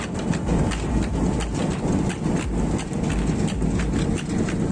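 Rice mill paddy-cleaning machinery running: a belt-driven vibrating sieve shaking paddy, a dense, uneven clatter over a steady low machine hum.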